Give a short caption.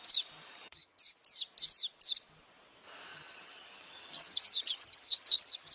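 A white-eye singing.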